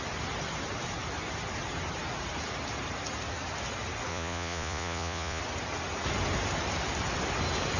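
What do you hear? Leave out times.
Steady rainfall, an even dense hiss of many drops with no single sound standing out.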